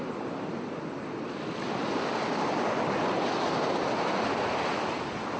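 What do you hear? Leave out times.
Ocean surf: waves washing in and drawing back.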